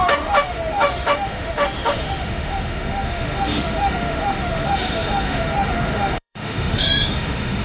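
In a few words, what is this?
siren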